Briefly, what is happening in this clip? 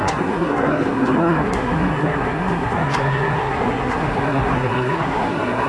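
Steady road-traffic noise from vehicles crossing the highway bridge.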